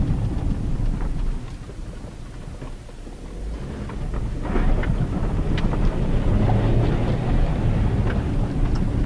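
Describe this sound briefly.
Inside the cabin of a Hyundai Tucson JM with its 2.0-litre petrol four-cylinder, rolling slowly on a gravel road: a low engine and tyre rumble with scattered small clicks and crunches of stones under the tyres.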